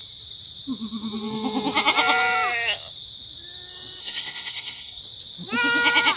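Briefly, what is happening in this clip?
Black goats bleating again and again, a dozen or so separate calls from several animals, some deep and some higher-pitched, over a steady high hiss.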